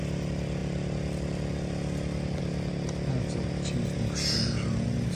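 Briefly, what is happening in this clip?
Small engine of a portable generator running at a steady speed as a constant hum, with faint voices in the background.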